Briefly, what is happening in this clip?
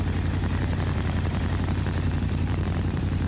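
Yamaha Ténéré 700's 689 cc parallel-twin running through an aftermarket HP Corse titanium high-mount silencer.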